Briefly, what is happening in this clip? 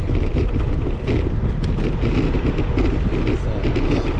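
Steady low rumble of a bicycle being ridden, from wind on the microphone and road vibration, with many small rattling clicks.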